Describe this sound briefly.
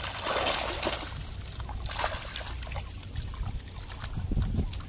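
A mesh keep net full of fish being lifted out of the water.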